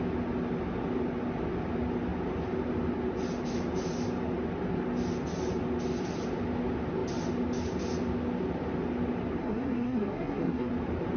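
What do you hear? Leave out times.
Steady, loud drone of a spray booth's ventilation, with a constant low hum.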